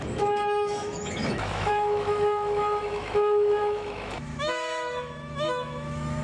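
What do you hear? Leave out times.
Train horns one after another. First a small vintage diesel shunter's single-note horn gives repeated short toots.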